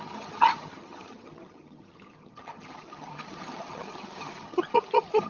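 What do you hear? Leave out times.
A palomino pony pawing and splashing in shallow lake water.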